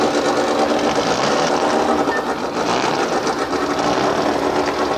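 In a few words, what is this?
engine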